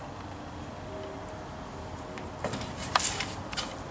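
Kitchen knife cutting through a rolled cinnamon-roll dough log onto parchment paper on a baking tray. It is quiet at first, then a few short rustling scrapes come a little under three seconds in.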